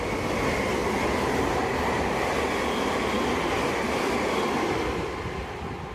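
Meitetsu limited express train running through the station at speed without stopping: a loud, steady rush of wheels on rail that starts abruptly and eases off in the last second or so as the train clears the platform.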